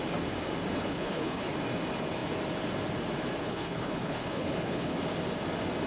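Hydraulic sawing machine running: a steady mechanical noise with a faint held tone through most of it.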